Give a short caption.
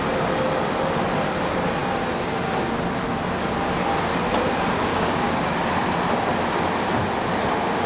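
Large hydraulic excavators' diesel engines running steadily as they dig and load dirt into a dump truck.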